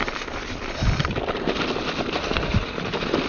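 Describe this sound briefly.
Mountain bike riding downhill on a forest trail, its tyres rolling over fallen leaves and dirt, with many small clicks and knocks from the bike.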